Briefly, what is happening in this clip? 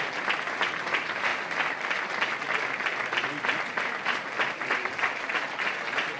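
Audience applauding: many hands clapping together.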